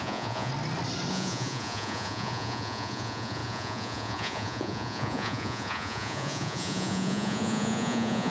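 Side-loader garbage truck's diesel engine running close by, its pitch and loudness rising over the last few seconds as the truck pulls forward.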